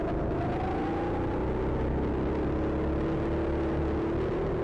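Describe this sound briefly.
Go-kart engine running hard, heard close up from the driver's seat, its pitch sagging and climbing again as the kart brakes for and accelerates out of the corners. The sound is loud and rough throughout.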